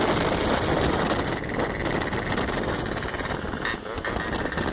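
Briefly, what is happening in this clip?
Tuned two-stroke Mobylette moped engine running hard under way while climbing, with wind rushing on the microphone.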